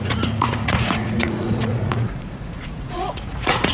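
Tennis ball strikes during a rally on a hard court: a few sharp knocks of ball off racket strings and court surface, the loudest near the end as the near player hits a forehand.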